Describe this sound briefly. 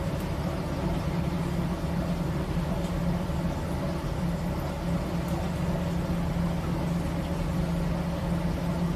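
The ferry's MWM marine diesel engine running steadily, heard from inside the wheelhouse as a deep, even hum that holds its pitch.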